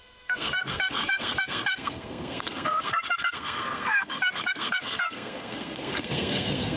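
Wild turkey gobbling loudly and close by: three rolling gobbles in quick succession, then a steady rushing noise.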